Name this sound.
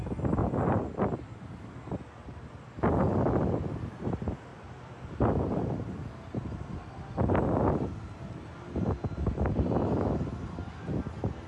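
wind noise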